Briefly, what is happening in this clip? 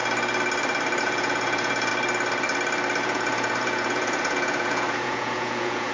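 Vertical milling machine's end mill running and taking a light cut on an aluminium Harley-Davidson knucklehead engine case as the rotary table is hand-cranked, a steady machine sound with a rattly edge.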